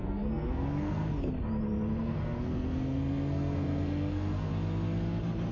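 Turbocharged BMW M50 straight-six accelerating hard from a launch. It revs up in first gear, drops in pitch at the shift to second about a second in, then pulls up through the revs again. A thin high whine climbs along with the revs.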